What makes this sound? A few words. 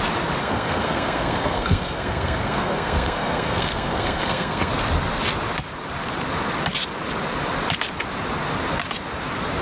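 machete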